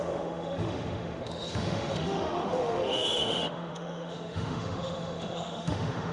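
A volleyball thumps on the hard gym floor several times, echoing in a large hall, with a short referee's whistle blast about three seconds in that signals the serve.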